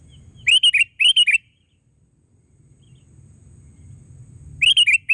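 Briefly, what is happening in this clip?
Sooty-headed bulbul (kutilang) calling.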